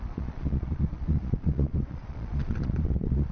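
A low, uneven rumble of background noise with no speech.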